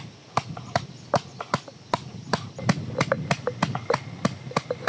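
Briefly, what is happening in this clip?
Stone pestle pounding ginger and garlic in a stone mortar.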